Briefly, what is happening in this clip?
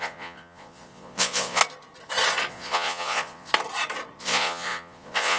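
Metal ash-scraper tool scraping and knocking ash out of a Winnerwell stainless-steel wood stove's firebox into a metal tray: irregular metallic clinks and scrapes.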